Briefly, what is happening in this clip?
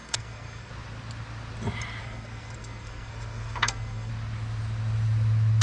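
Scattered metallic clicks of a wrench working the 17 mm brake caliper bolts.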